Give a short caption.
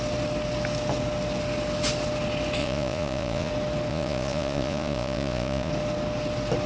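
A wooden spoon stirring chopped peppers in palm oil in a nonstick frying pan, tapping the pan lightly a few times, over a steady hum with one held tone.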